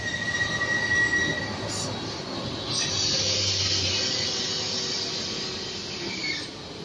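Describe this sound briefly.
A train rolling through the level crossing, its wheels squealing in several high steady tones over a low rumble.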